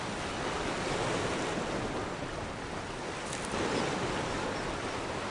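A steady, even rushing noise with no tone or rhythm, and a faint short tick about three seconds in.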